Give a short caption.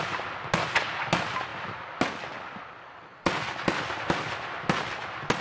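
Daytime fireworks display.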